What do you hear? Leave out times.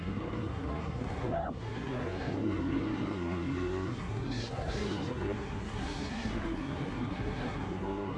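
Yamaha 250 two-stroke dirt bike engine ridden hard, its pitch repeatedly rising and dropping as the throttle opens and closes through shifts and corners.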